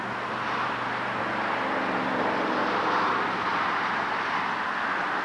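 Steady rushing background noise, a little louder about two and a half seconds in, with no distinct event standing out.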